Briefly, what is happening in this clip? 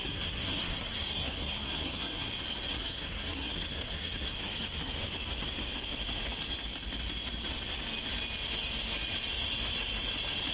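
Freight train cars (covered hoppers and tank cars) rolling past close by: a steady rumble of steel wheels on rail with a constant high-pitched ring over it.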